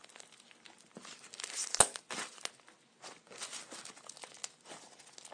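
Butter slime, slime mixed with soft clay, being squeezed and stretched between fingers, giving irregular soft crackles, with one sharper, louder click about one and a half seconds in.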